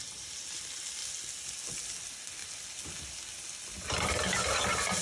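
Sliced mushrooms and minced shallots sizzling as they hit a very hot sauté pan with pieces of butter. A steady hiss at first; about three and a half seconds in it turns suddenly louder and crackling, with many sharp pops.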